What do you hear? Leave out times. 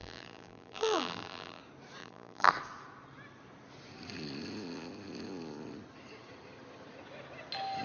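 A clown voicing a cat.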